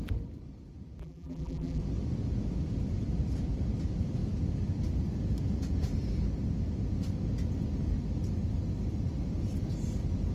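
Steady cabin noise inside an Airbus A321-231 on its descent: a low rush of airflow and engine noise heard from a seat behind the wing. It gets louder about a second in and then holds steady.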